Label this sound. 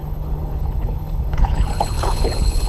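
wind noise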